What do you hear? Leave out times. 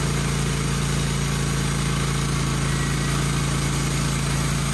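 Wood-Mizer portable band sawmill.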